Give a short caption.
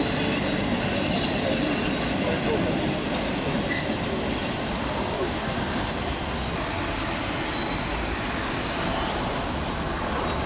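Konstal 105N-family trams rolling through a curved junction, their wheels rumbling over the rails, with brief high wheel squeals now and then on the curve. Street traffic runs alongside.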